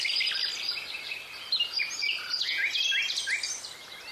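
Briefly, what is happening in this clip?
Birds chirping and singing, many quick calls and rapid trills overlapping without a break.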